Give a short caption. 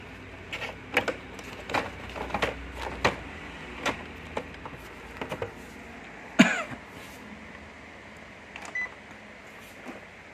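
Inkjet printer mechanism working.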